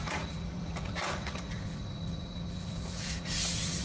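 MacBook Pro's aluminium bottom cover being set in place and handled: a few light clicks and taps, the loudest about half a second in, then a soft sliding scrape near the end.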